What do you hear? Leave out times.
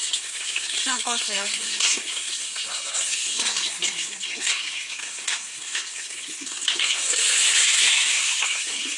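Oil sizzling steadily as food deep-fries in a large iron kadai over a wood fire, with occasional sharp clicks.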